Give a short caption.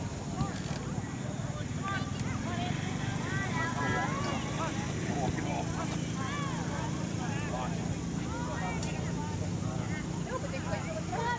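Indistinct, distant voices of players and spectators calling out across an outdoor soccer field, scattered short calls throughout, over a steady low background hum.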